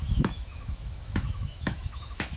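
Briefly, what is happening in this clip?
Wooden club knocking on bamboo stakes, about seven sharp strikes at uneven intervals, with birds chirping faintly between them.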